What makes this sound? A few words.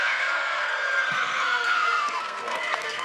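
crowd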